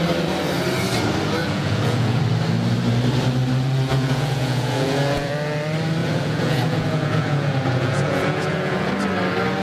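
Several banger racing cars' engines running and revving together, their pitches rising and falling and overlapping as they pass. A few sharp knocks are heard along the way.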